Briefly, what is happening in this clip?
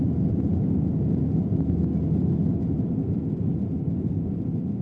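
Jet airliner's engines at takeoff power heard from inside the passenger cabin during the climb just after liftoff.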